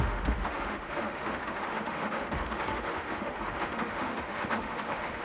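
Light knocks and clicks of a replacement blower motor being fitted into the plastic heater-unit housing of a Daihatsu Hijet S200P kei truck, with heavier bumps just after the start, over a steady mechanical hum.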